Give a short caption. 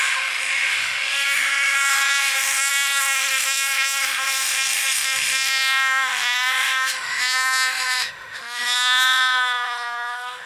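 Snowmobile engines running hard, their pitch rising and falling as the throttle is worked.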